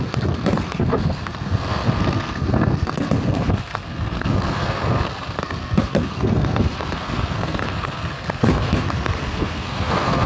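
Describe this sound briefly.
A fireworks display: a dense, continuous rattle of crackling and popping from ground fountains and aerial shells, with many sharp bangs.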